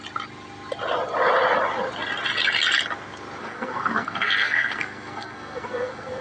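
Hands swishing and sloshing through a large plastic basin of water full of live giant African land snails, washing them after slime extraction, in two spells of splashing.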